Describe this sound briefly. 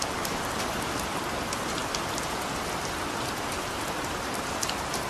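Steady gentle rain, an even hiss with scattered drops ticking through it.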